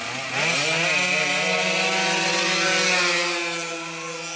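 Two-stroke Honda Dio racing scooter engines at full throttle: the engine note climbs sharply about half a second in as they launch, then holds at high revs down the strip, easing slightly near the end.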